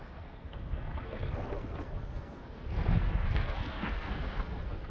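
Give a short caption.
Wind buffeting the microphone in gusts, over water splashing and lapping from the paddle strokes of a stand-up paddleboard.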